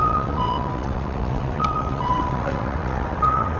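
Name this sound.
pedestrian signal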